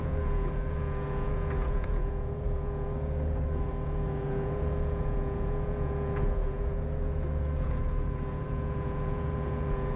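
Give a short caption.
Hitachi Zaxis 48U mini excavator's diesel engine running steadily, with a steady whine over the engine, heard from the operator's cab while the boom and bucket work.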